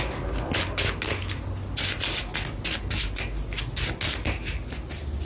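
A deck of cards being shuffled by hand, heard as a faint, irregular run of short card clicks and flicks.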